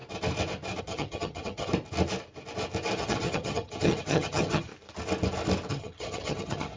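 Hand drywall saw cutting through plasterboard in quick back-and-forth strokes, with a few brief pauses.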